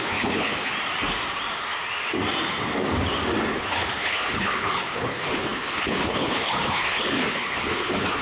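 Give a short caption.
Electric 1/10-scale RC buggies running on a carpet track: brushless motors whining up and down in pitch as they accelerate and brake, over a steady hiss of tyres on carpet, with a few short thumps.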